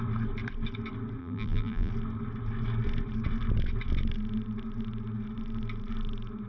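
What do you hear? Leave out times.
Wind buffeting a handlebar-mounted camera's microphone while riding a bicycle: a loud rumbling noise that swells and dips as the bike rolls along.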